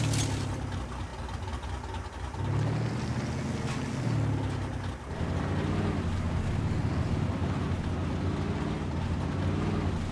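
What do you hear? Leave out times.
Electric motor and gears of an RC rock crawler whining, rising and falling in pitch with repeated bursts of throttle as it works through a clay trench.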